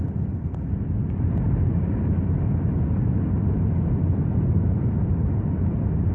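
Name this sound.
car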